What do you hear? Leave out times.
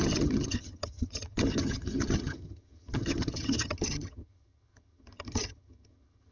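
Barn owl attacking pigeons in a wooden nest box: wings beating and bodies thrashing and knocking against the box in a loud, irregular scuffle.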